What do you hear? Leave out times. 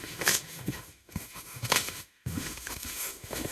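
Cardboard box being opened by hand: flaps and a cardboard insert scraping and rustling, with tissue paper packing crinkling.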